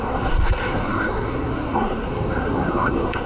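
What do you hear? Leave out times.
Birds calling over and over in the background, many short repeated calls.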